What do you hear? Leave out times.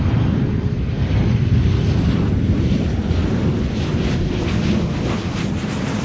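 Boeing 787-9's Rolls-Royce Trent 1000 jet engines in reverse thrust on the landing rollout.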